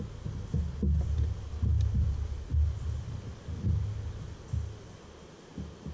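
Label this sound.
microphone noise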